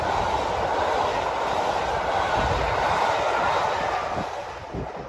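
A train running past on the rails, a steady rushing noise of wheels on track that fades away about four seconds in as it moves off.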